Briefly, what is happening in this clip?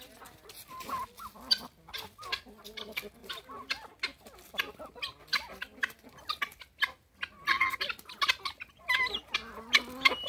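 Free-range chickens clucking, a flock of hens calling on and off.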